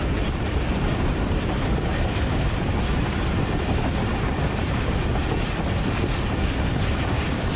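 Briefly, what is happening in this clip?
Passenger train running along the track, with a loud, steady rumble and rush of wheels on rails.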